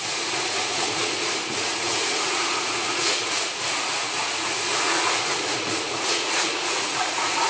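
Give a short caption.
High-pressure water jet spraying the plastic drinker lines and wet floor of a poultry house: a steady hissing rush of spray that wavers a little in level.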